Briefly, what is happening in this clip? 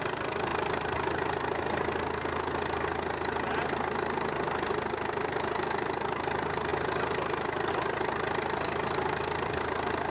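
A threshing rig running steadily: the engine of a cross-motor Case tractor drives a threshing machine as oats are threshed. It is a dense, unchanging mechanical din with no breaks.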